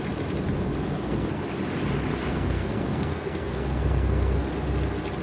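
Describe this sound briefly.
A fishing boat's engine rumbles under the rush of water along the hull as the boat moves.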